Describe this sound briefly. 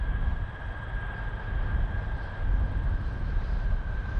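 Jet airliner on landing approach.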